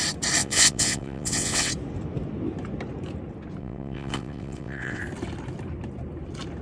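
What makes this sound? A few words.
aerosol spray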